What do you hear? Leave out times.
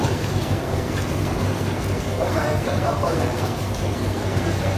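A steady low hum runs throughout, with indistinct voices talking faintly in the background a few times.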